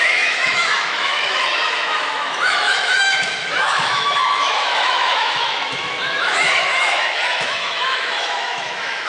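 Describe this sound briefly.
Volleyball rally on a gym's hardwood court: sharp thuds of the ball being hit and bouncing, under players' shouts and spectators cheering and calling out in repeated swells. It is all heard in a large indoor hall.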